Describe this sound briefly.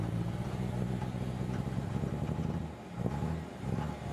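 A motor vehicle engine running and revving, its pitch changing in steps several times.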